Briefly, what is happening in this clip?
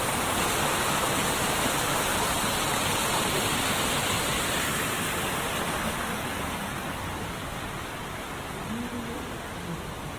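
Small garden waterfall pouring over rocks into a koi pond: a steady rush of falling water.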